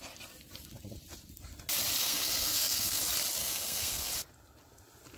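Potato pakoras deep-frying in hot oil in an iron kadhai: a loud, even sizzle that starts suddenly about two seconds in and cuts off sharply about two and a half seconds later. Faint clicks come before it, and a single sharp clink comes near the end.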